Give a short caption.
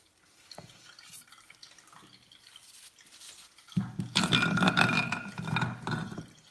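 Wooden and metal handling noises as a basket fruit press is set up.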